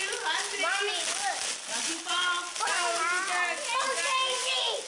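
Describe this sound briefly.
Young children's high-pitched voices chattering and exclaiming over the crinkling and tearing of clear cellophane wrap pulled off gift baskets.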